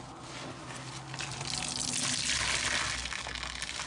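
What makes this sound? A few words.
faucet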